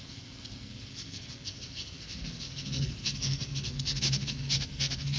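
A man imitating a dog sniffing around: quick repeated sniffs close to the microphone, with a low steady hum joining in about halfway through.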